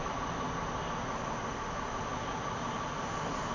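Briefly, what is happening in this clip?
Steady room noise with a continuous faint hum, and a couple of soft, faint chalk strokes on a blackboard.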